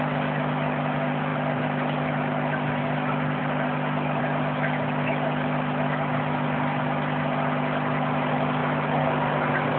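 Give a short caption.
Aquarium pump humming steadily on two low tones.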